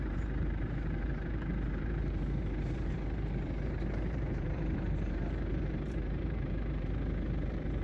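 A safari vehicle's engine idling steadily.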